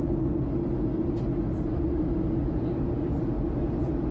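Steady drone of a passenger airliner's engines and airflow heard inside the cabin during the descent to land, with a constant humming tone over the rushing noise.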